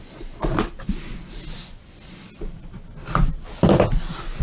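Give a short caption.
Handling of a tape-sealed cardboard box.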